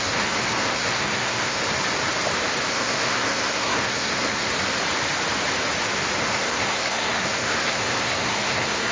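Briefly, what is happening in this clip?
Rushing white water of a rocky stream and small waterfall: a steady, even roar of water.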